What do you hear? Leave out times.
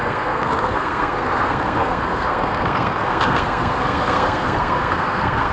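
Steady wind and road noise from riding an e-bike, loud and continuous with no distinct separate event.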